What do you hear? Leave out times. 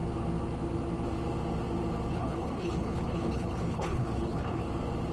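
Kitchen range hood fan running with a steady hum, switched on because the frying oil was smoking.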